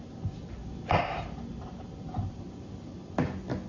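Kitchen knife striking a plastic cutting board while cutting the stem ends off mushrooms: one sharp knock about a second in, then two lighter knocks close together near the end.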